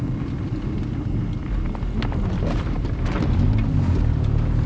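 Car engine and road rumble heard from inside the cabin while driving, a steady low drone that swells a little about three seconds in, with a few faint clicks.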